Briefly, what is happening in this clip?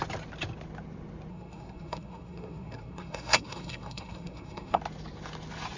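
Sunglasses and their fabric pouches and packaging being handled: scattered light clicks and taps.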